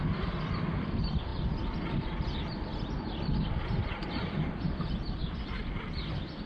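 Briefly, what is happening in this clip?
Outdoor riverside ambience: a steady rushing haze with irregular low bumps, and birds chirping faintly.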